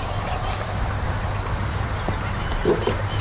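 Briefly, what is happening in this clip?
Outdoor ambience: small birds chirping over a steady high whine.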